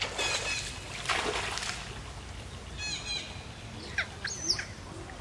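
Macaques giving short high squeals and chirps, several of them in quick succession, with a rising squeal near the end. A brief burst of water splashing comes about a second in.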